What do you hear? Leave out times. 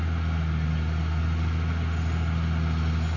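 Caterpillar D6R XL bulldozer's diesel engine running under load as the blade pushes a mound of soil, a loud, steady low drone that holds even throughout.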